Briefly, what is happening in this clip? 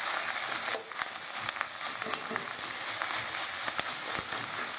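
Chopped green onion scapes and beaten egg sizzling in a stainless steel frying pan, with a fork scraping and clicking against the pan as they are stirred.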